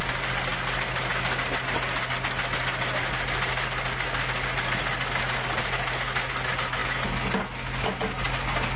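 Shipboard automatic cannon cycling, with a linked belt of cannon rounds being fed through its feed mechanism: a rapid, steady mechanical clatter over a continuous low motor hum.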